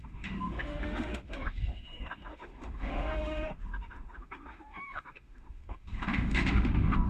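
Domestic chickens clucking and giving short calls as the flock comes out of the coop, loudest about half a second in and again around two and a half seconds in.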